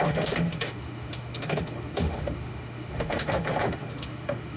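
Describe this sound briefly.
Irregular bursts of small metallic clicks and taps from a socket on a long extension working screws loose inside a solar inverter's wiring compartment.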